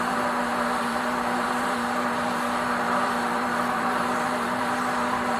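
Spectrum HTE 1.3 gravity-feed paint spray gun hissing steadily with the trigger held as it sprays base coat, over a steady low hum; the hiss cuts off right at the end as the trigger is released.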